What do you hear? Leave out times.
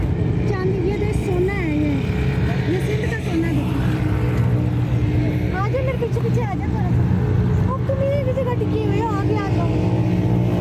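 An engine running at a steady, unchanging pitch, with faint voices over it.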